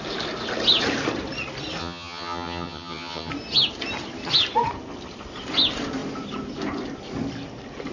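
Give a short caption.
Small birds chirping, about ten short high chirps scattered throughout.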